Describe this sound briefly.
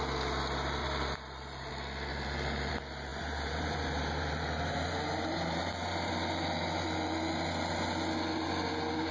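Cat 247 compact track loader's diesel engine running steadily under load while it drives a hydraulic-motor-powered King Kutter rotary brush cutter through tall grass, its pitch wavering as the load changes. The sound drops abruptly a few times and builds back up.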